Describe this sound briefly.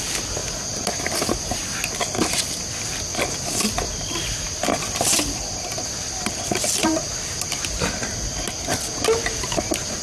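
Insects buzzing with a steady, high-pitched drone throughout.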